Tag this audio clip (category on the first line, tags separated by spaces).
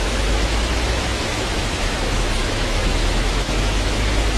Soundscapes > Nature
Graussals 81000 Albi Park May FR-AV2 Rode ORTF thursday Prat-Graussals birds NT5 Orat Tascam Field-Recording 2025